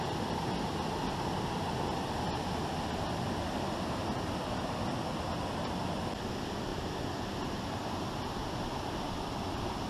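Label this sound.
waterfall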